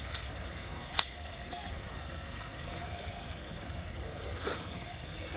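Steady high-pitched drone of insects in the trees, with one sharp click about a second in and a couple of fainter clicks later.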